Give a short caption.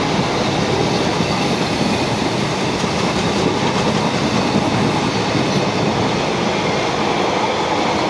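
Freight train of Hanson aggregate hopper wagons rolling past close by: a loud, steady rumble and clatter of wheels on the rails.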